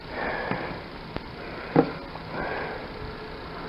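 A person sniffing faintly a few times at a scented bath pearl to identify its smell, with a small click about halfway through.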